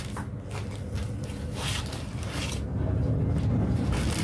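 Rustling of cloth garments being folded, handled and set down, in a series of short swishes that grow denser and louder near the end, over a steady low hum.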